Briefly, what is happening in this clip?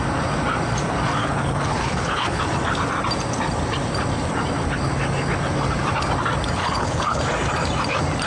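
An adult American Bulldog and her puppy play-wrestling, with short dog vocalizations scattered throughout.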